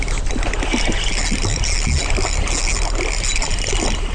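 Steady rushing noise of wind and water, with a trout splashing at the surface near the end.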